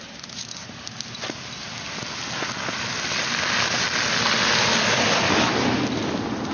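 Metal leash clip jingling in quick light clicks as a puppy pulls along on the lead, then a steady rushing noise that swells and fades over a few seconds.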